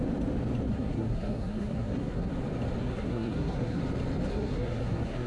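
Steady road and engine rumble heard from inside a moving car's cabin, with a faint low hum, growing a little quieter toward the end.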